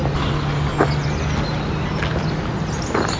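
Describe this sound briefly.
An engine running steadily at a constant low pitch, with a few light clicks over it.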